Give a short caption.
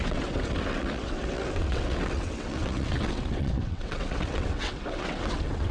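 Mountain bike riding down a wet dirt trail: wind buffeting the camera microphone, a steady rumble of tyres on mud and dirt, and the bike rattling and knocking over roots and bumps all the way.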